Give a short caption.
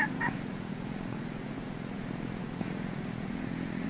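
Red junglefowl hen clucking.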